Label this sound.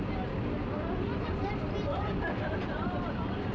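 bus engine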